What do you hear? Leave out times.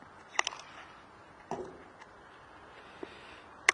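Field hockey stick striking a ball on the bounce.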